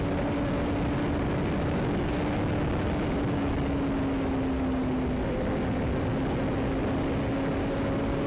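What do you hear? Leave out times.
Yamaha XJ6 motorcycle engine running at a steady road cruise.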